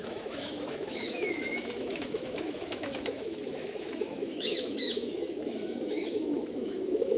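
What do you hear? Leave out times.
A loft full of pigeons cooing continuously, many birds at once in an overlapping chorus, with occasional short higher calls.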